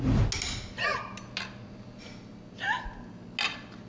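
A man gasping and making short, strained choking noises in several separate outbursts: a loud one at the start, brief rising cries about a second in and again near three seconds, and sharp bursts near the end.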